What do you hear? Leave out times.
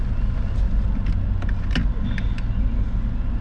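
Steady low vehicle rumble heard from inside a stopped car.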